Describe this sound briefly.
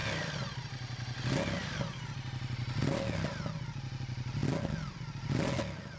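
Ducati XDiavel S's 1262 cc Testastretta L-twin, just started, idling steadily.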